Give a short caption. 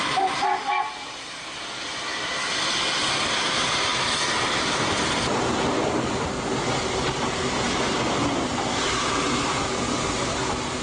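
Steam locomotive No. 4 of the Manitou & Pikes Peak Cog Railway letting off a steady, loud hiss of steam.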